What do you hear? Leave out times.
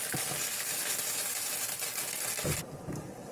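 Kitchen prep sounds.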